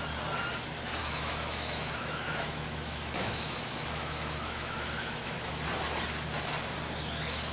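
Electric RC off-road buggies' brushless motors and gears whining, pitch rising and falling with throttle, over a steady low hum. A sharp knock about three seconds in.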